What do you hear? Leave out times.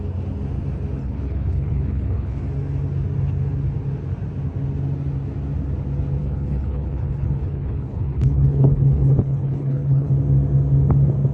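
Steady low drone of a fireboat's engines running.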